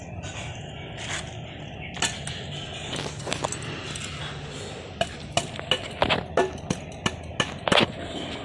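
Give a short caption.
Scales being scraped off a whole bhetki (barramundi) drawn along the edge of a bonti blade.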